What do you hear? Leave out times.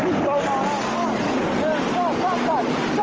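A pack of IMCA Hobby Stock race cars running hard around a dirt oval, their engines making a dense, steady roar.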